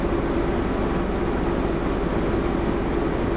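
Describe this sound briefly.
Detroit Diesel Series 50 engine of a 2001 Nova Bus RTS transit bus heard from inside the bus, running at a steady drone with one strong held tone and no change in pitch or level.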